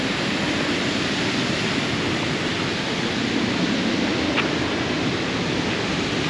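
Mountain waterfall rushing: a steady, loud roar of falling water, growing closer along the gorge path.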